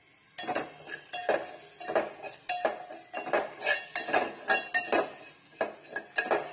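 Steel slotted spoon scraping and clinking against an aluminium pot, stirring spice powders and ginger-garlic paste in oil. The strokes start about half a second in and come about twice a second.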